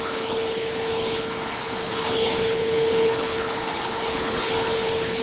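Hoover Fusion cordless stick vacuum running steadily on carpet, its powered brush agitating the pile. The motor gives a constant whine over the rush of air.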